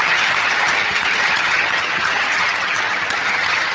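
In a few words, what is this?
audience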